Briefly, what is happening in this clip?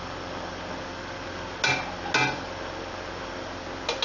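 A spoon knocking and scraping against an aluminium pot while stirring boiled greens: scattered irregular clinks.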